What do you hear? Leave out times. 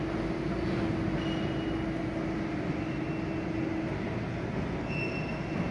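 Hydraulic power unit of a 400-ton CNC press brake running: a steady machine hum with a held mid-pitched tone over a noisy rush, and short high chirps at irregular intervals.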